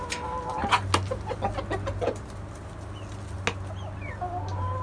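Chickens calling and pecking at feed scattered on bare dirt: a drawn-out call at the start and another near the end, with sharp pecking taps in between.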